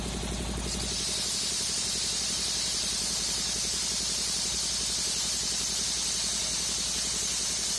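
Homemade circular-saw mill ripping a log lengthwise, driven by a Dongfeng engine. About half a second in, the blade bites into the wood and a steady high-pitched cutting hiss rises over the engine's drone.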